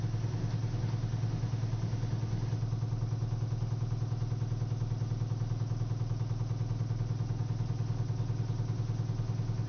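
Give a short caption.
LG AiDD inverter direct-drive washing machine in an intermediate spin at 1100 rpm: a steady low motor-and-drum hum that holds an even pitch.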